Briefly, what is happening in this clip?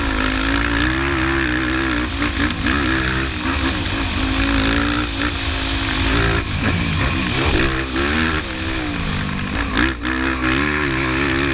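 Yamaha YFZ450 sport quad's single-cylinder four-stroke engine revving up and backing off again and again as it races over a dirt track, its pitch climbing through the gears and falling away.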